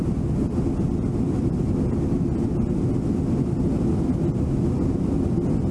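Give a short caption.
Whitewater of Brooks Falls and the rapids below rushing steadily: a loud, even, deep rush of falling water with no breaks.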